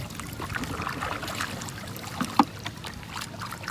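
Paddles dipping and pulling through river water beside a wooden dugout canoe, with small splashes and drips. There is a sharp knock about two and a half seconds in.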